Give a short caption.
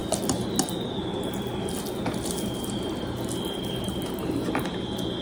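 Close-up chewing of a mouthful of chicken biryani, wet mouth sounds with scattered small crunches and clicks.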